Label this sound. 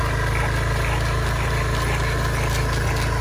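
engine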